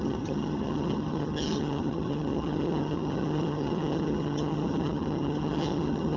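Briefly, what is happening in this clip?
Airliner cabin noise while taxiing: a steady rumble of the engines and rolling wheels heard through the fuselage, with a few light clicks or rattles.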